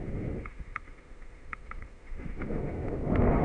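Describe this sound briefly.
Downhill mountain bike rolling fast over a loose gravel trail: tyre rumble and bike rattle with wind on the helmet-mounted microphone.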